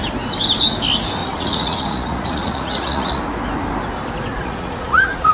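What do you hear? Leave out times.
Wild birds chirping and singing in woodland: many short, high calls and trills come in bursts, over a steady low background noise.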